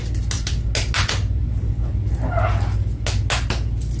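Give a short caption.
Raw minced beef being squeezed and patted between bare hands onto a wooden skewer: a series of short, wet slaps and squishes.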